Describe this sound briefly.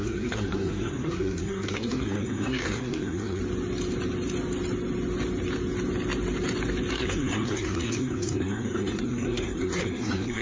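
A steady low hum runs throughout, with faint scattered light ticks and rustles over it.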